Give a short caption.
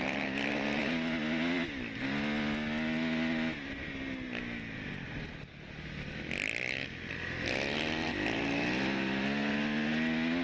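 Dirt bike engine heard from on board the riding bike, running hard on a dirt track.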